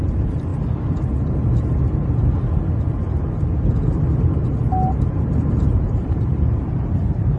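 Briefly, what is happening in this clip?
Steady low rumble of road and engine noise inside a 2012 Chevrolet Cruze's cabin while driving.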